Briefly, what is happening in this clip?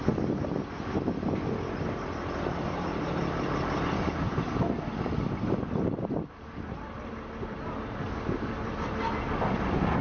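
Excavator's diesel engine running close by, a steady low hum whose note rises and falls as the machine works.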